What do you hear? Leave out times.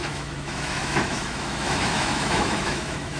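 Hitachi crawler excavator's diesel engine running, louder for long stretches as it works under load driving onto a lowboy trailer, with a few sharp knocks.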